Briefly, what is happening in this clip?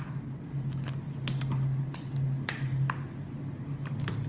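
Utility knife blade cutting into a bar of soap: irregular sharp clicks and crackles as the blade bites and chunks break away, over a steady low hum.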